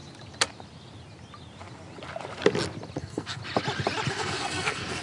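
A kayak paddle working the water, with splashing and small knocks that build from about two seconds in. A single sharp knock comes just under half a second in.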